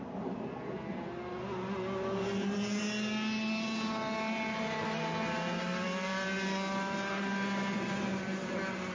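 125cc Parilla Leopard two-stroke kart engine at full throttle, its pitch climbing steadily as the kart accelerates. It grows louder about one and a half seconds in and eases off near the end as the kart moves away.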